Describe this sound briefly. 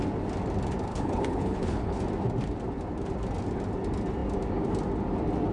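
Heritage passenger train running along the track, heard from inside the coach: a steady rumble of wheels on rails with light clicks now and then.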